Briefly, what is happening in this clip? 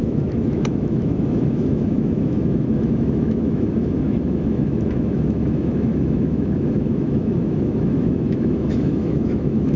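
Steady cabin noise of an Airbus A320 in flight: a loud, even low rumble of the jet engines and airflow past the fuselage, with a faint steady hum above it, while the airliner climbs through cloud after takeoff.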